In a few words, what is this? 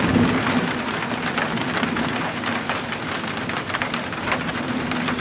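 thunderstorm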